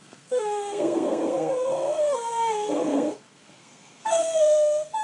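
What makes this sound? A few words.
dog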